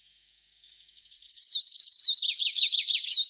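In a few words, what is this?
bird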